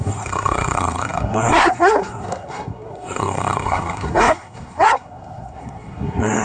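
Doberman barking: two pairs of sharp barks, about one and a half seconds in and again about four and a half seconds in, with the dog growling in between.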